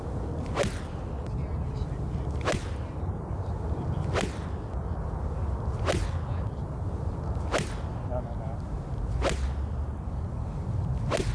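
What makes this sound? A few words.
golf shot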